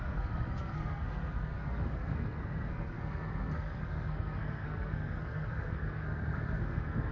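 Steady engine and road noise of a vehicle driving along, heard from inside its cab.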